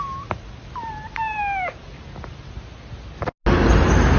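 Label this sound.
kitten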